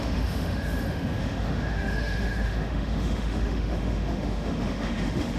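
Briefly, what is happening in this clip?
Two EMD diesel locomotives, a GP49 and an SD45-2, passing under power.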